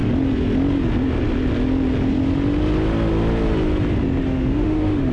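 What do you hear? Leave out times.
Honda Africa Twin CRF1100's parallel-twin engine running while ridden off-road.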